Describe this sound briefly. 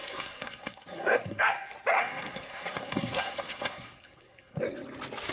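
Puppies splashing about in a plastic wading pool of water.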